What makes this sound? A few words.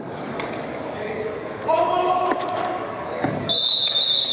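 whistle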